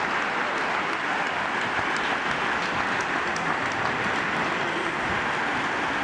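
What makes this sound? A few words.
applause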